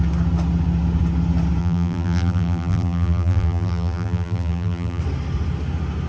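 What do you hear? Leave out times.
Truck engine idling.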